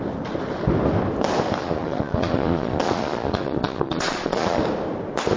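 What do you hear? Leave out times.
Fireworks and firecrackers going off all around: a continuous dense crackle of overlapping bangs.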